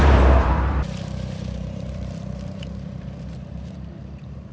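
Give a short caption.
A flatbed truck passing close by on the road.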